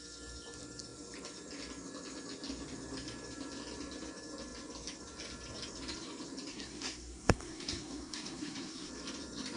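Daiso budget robot vacuum running: a faint steady motor hum with light scratchy ticking, and one sharp click about seven and a half seconds in.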